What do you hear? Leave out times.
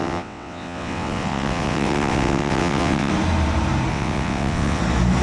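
A motor vehicle driving past.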